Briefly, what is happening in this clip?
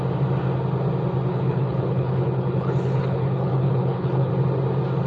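Steady low machine hum with a faint rushing noise above it.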